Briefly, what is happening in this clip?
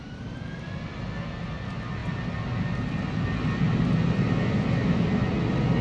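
Jet airliner's engines spooling up to takeoff power.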